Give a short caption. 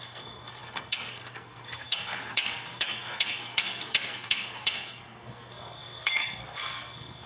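Repeated hammer blows during suspension work: scattered single strikes.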